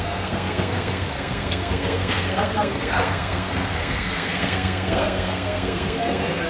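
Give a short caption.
Moulding work in a sand-casting foundry: occasional light metallic clinks and taps as a metal tool and an iron moulding flask are handled, over a steady machine hum and voices.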